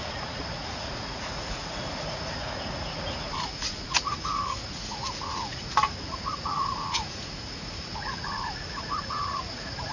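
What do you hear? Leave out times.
Forest ambience.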